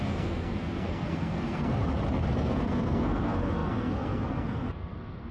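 Low vehicle rumble of street traffic, swelling louder around the middle and then fading, as a car goes by.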